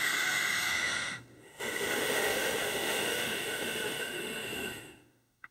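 A man's slow, deep breathing close to the microphone: one breath lasting about a second and a half, a short pause, then a longer breath that fades away over about three seconds. A faint tick comes near the end.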